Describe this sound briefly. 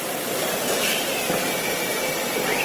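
Steel fabrication shop noise.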